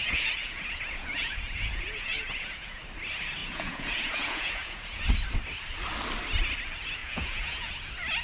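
A continuous chorus of many birds chattering and calling. Wind rumbles on the microphone, with a couple of dull thumps about halfway through.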